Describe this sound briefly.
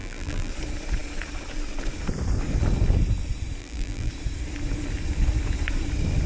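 Hardtail mountain bike riding fast down a dirt singletrack: a steady rush of tyre and wind noise, with low rumbling surges and scattered rattles as it runs over rough ground.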